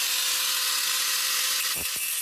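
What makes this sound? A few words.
angle grinder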